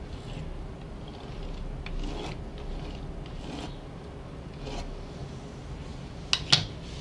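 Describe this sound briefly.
A blade drawn through thin, flour-dusted pancake dough against the work surface, cutting it into long strips: soft scraping strokes with light clicks.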